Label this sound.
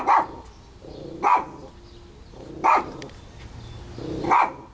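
dog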